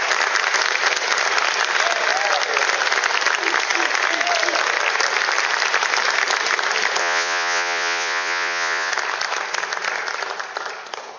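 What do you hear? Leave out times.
Audience applauding.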